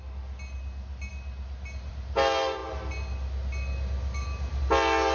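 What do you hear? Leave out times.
CSX diesel locomotives leading a coal train sound their multi-tone air horn in the grade-crossing pattern: two long blasts, a short one.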